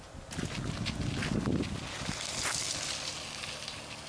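Wind buffeting the microphone: an uneven low rumble that swells about one and a half seconds in and eases toward the end.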